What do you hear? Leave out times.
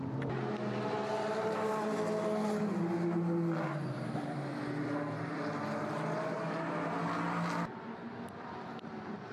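GT race car engines at racing speed, pitch rising and falling as the drivers accelerate, shift and brake.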